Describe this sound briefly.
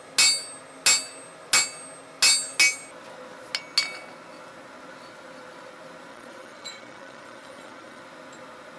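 Blacksmith's hand hammer striking hot steel on an anvil, each blow ringing sharply.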